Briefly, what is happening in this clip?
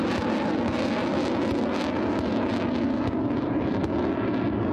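Sukhoi Su-22 M4K's AL-21F-3 turbojet running loud and steady overhead, with sharp crackles throughout.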